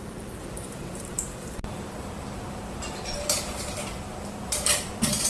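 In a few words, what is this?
glassware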